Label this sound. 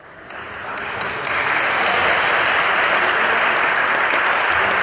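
applause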